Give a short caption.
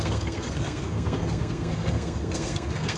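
Bus engine running and road noise heard from inside the cab while driving, the engine note rising and falling in pitch.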